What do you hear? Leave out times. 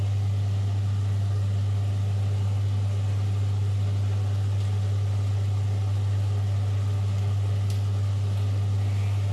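Cooker hood extractor fan running with a steady low hum.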